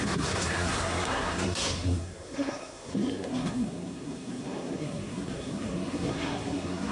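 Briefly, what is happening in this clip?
Schindler traction elevator.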